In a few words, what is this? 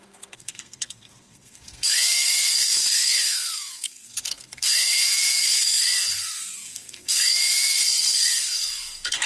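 milling machine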